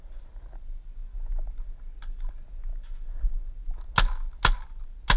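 Three sharp shots from a paintball marker, a little over half a second apart, about two thirds of the way through, with faint clicks and rustling before them.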